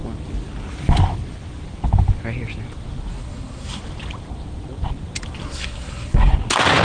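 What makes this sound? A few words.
duck call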